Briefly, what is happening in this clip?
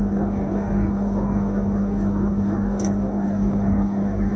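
A steady hum with one constant low tone, even and unchanging throughout.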